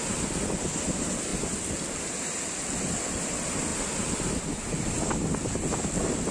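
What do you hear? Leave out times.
Sea surf breaking and washing over a rocky shore, a steady churning rush with low rumble, mixed with wind buffeting the microphone.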